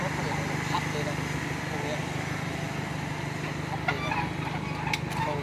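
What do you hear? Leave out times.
A heavy diesel engine running steadily at a low even hum.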